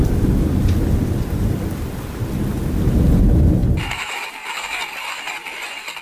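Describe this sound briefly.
Rain falling steadily.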